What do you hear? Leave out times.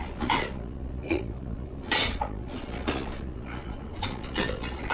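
Gear being packed into a soft nylon camping bag.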